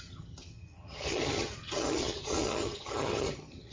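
Close-miked slurping of rice noodles and broth, in four long noisy slurps starting about a second in.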